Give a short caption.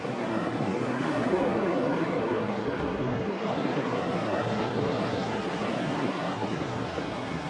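Ocean surf breaking on a sandy beach, rising and falling as successive waves come in and wash up the shore.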